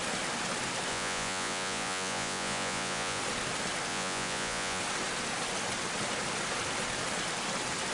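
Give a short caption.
Steady rush of a small plunge waterfall dropping about 18 feet off a rock ledge and splashing into a pool, without letup.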